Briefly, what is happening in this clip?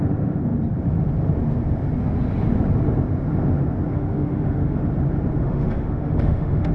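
Hino LKG-KV234N3 city bus running under way: a steady engine and road drone, with the engine pitch rising several times as the bus pulls away and gathers speed.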